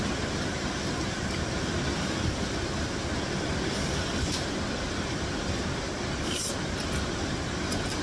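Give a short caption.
Steady rumble of heavy rain heard from indoors, with a few short slurps and mouth sounds from instant noodles being sucked up and eaten.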